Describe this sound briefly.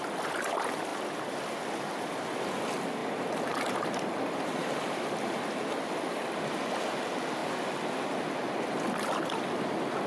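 Small sea waves lapping and washing over rocks at the water's edge: a steady wash of water.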